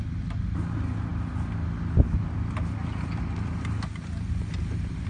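Steady low hum of a vehicle engine idling, with one sharp thump about two seconds in.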